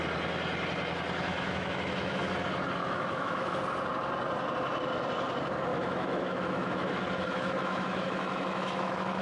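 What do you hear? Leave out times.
Scania V8 truck engine with a straight-piped exhaust running under way, heard from inside the cab.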